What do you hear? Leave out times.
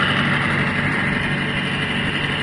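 Suzuki 6 hp outboard motor running steadily at low speed.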